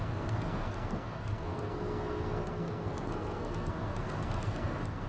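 Amtrak passenger train in motion, heard from on board: a steady, loud rumble of the running train, with scattered light ticks and rattles.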